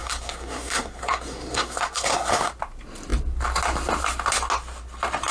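Paper and plastic packaging rustling and crinkling as a kraft-paper toolkit pouch is opened and its plastic-wrapped tools slid out, in short irregular crackles.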